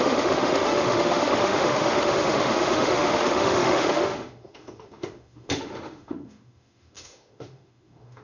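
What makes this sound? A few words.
sewing machine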